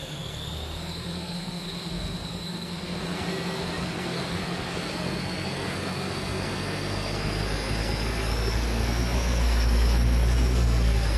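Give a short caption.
Mk7 VW Golf GTI's turbocharged 2.0-litre four-cylinder running on a rolling-road dyno, with a high whine rising steadily with road speed.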